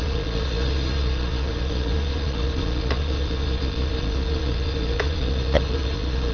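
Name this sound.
mains hum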